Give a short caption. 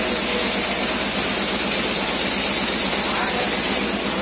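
Row of Richpeace multi-needle shuttle quilting machines running, a loud, steady, rapid mechanical clatter of the needle bars stitching.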